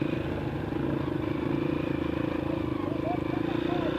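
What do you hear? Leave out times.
Honda CRF230 dirt bike's single-cylinder four-stroke engine running at low, steady throttle.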